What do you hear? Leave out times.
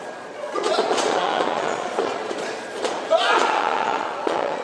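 Wrestlers' bodies slamming onto the ring canvas.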